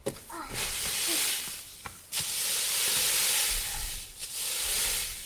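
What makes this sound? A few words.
hoe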